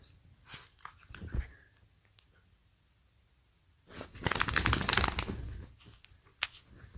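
Duvet and bed covers rustling as a dog is rubbed and moves about on them, with a few soft thumps. About four seconds in comes a loud, scraping rustle of the covers lasting about a second and a half.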